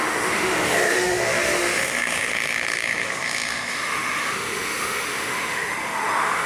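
Road traffic passing on a bridge: a steady rush of tyre noise, with one vehicle's engine hum standing out between about a half and two and a half seconds in.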